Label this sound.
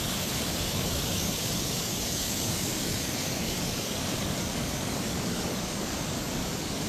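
waterfall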